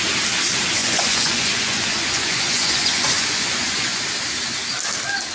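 Steady outdoor hiss with scattered light clicks and rustles from chickens moving about on dry leaves and litter, and a short cluster of clicks near the end.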